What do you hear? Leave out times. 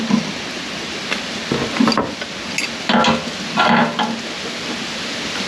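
Adjustable wrench clinking on the nut of a new fuel shutoff valve as it is tightened onto a generator's gas tank.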